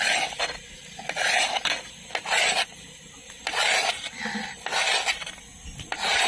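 A knife cutting through a block of steamed egg in repeated short scraping strokes. The blade clicks sharply on the lid beneath a few times.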